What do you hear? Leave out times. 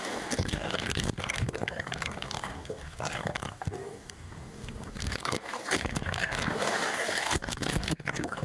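Sea water gurgling and sloshing against an underwater camera housing as it moves at and just below the surface, in uneven surges with small splashes.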